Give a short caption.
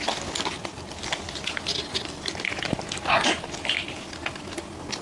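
Crisp, flaky pastry crust of a custard-filled bun crunching and crackling in close-up as it is bitten and pulled apart, with many sharp little cracks as the crust breaks into crumbs.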